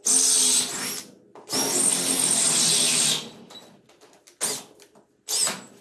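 Cordless drill boring into a 1-inch-thick wooden workbench top, run in several bursts: two longer runs in the first half, the second with a whine that rises as the motor spins up, then two short trigger blips near the end.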